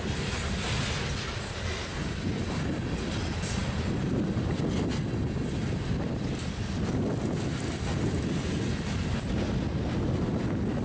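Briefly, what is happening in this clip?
Loaded coal hopper cars rolling past close by: a steady rumble of steel wheels on the rail, with scattered clicks from the wheels and rail joints. A high squeal from the wheels comes and goes at moments.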